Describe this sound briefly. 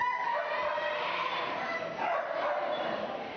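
A dog barking over and over, short pitched barks and yips coming in quick runs, mixed with people's voices.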